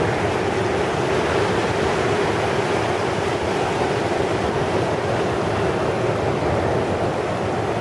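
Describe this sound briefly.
Ocean surf washing in over the shallows and breaking close by: a steady, loud rush of water.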